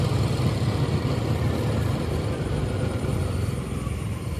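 A vehicle engine running with a low, steady rumble that eases off slightly near the end.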